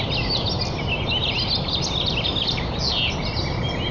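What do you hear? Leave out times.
Outdoor ambience: a dense, continuous chorus of many short high chirps over a steady low rumble.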